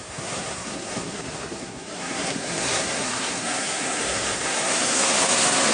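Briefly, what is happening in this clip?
Ocean surf breaking on the shore: a continuous rushing wash that swells louder with each breaking wave, with wind buffeting the microphone.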